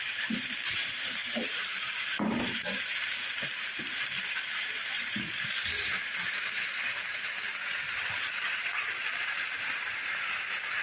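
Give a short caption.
Ribs and vegetables sizzling steadily in a frying pan.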